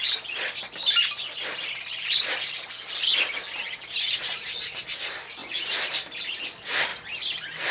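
A flock of caged lovebirds chirping and chattering, with many short, high, overlapping chirps.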